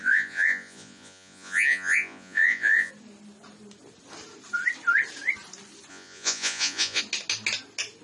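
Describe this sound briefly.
Whistling: short rising notes repeated in quick runs of four to six, with pauses between the runs.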